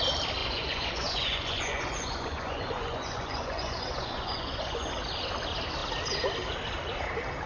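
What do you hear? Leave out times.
Babbling brook running steadily, with songbirds singing over it.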